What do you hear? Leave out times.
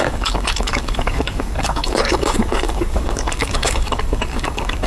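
Close-up eating sounds: crayfish and slipper lobster shells cracking and being pulled apart, with crunching, biting and chewing. These come as irregular clicks and crackles all the way through.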